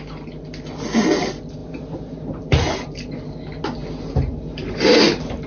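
A person breathing out sharply twice, the second time louder near the end, with a small knock and a dull thump between.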